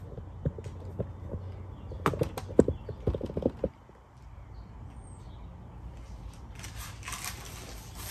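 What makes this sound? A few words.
plastic wrappers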